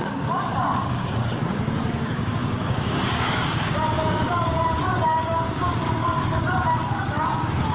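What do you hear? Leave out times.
Motorcycle traffic on a town street heard from a moving motorcycle: engines running steadily under a constant rumble, with voices mixed in.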